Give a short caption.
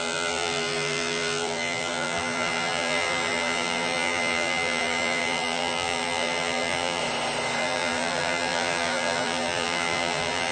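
Steady blowing noise with a thin high whine, as of an air blower running.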